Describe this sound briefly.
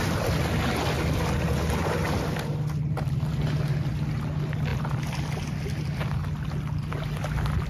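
Wind blowing across the phone microphone, with irregular footsteps crunching on a sandy gravel trail and a low steady hum underneath.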